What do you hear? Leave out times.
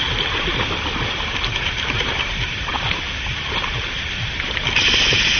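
Two large dogs wading in shallow lake water.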